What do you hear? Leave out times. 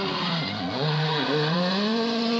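Rally car engine at full throttle, its pitch rising and holding.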